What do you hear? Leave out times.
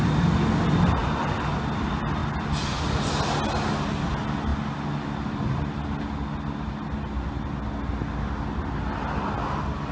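ScotRail Class 170 Turbostar diesel multiple unit passing close by, its underfloor diesel engines running.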